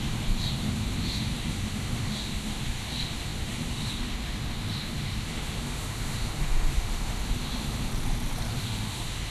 eschweiler, church, bell and fountain
Standing in front of the Saint-Maurice church. The Bell ringing a quarter to two. The overall ambience covered by a nearby private garden fountain.
Eschweiler, Kirche, Glocke und Brunnen
Vor der Kirche St. Mauritius stehend. Die Glocke läutet Viertel vor Zwei. Die allgemeine Umgebung mit einem privaten Gartenspringbrunnen.
Eschweiler, église, cloche et fontaine
Debout devant l’église Saint-Maurice. Les cloches sonnent deux heures moins le quart. L’atmosphère générale dans les environs avec le jet d’eau d’une fontaine dans un jardin privé
Project - Klangraum Our - topographic field recordings, sound objects and social ambiences
Eschweiler, Luxembourg